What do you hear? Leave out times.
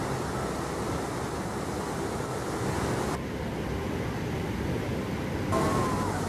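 Waterfall and river rapids rushing in a loud, steady roar of falling and churning water.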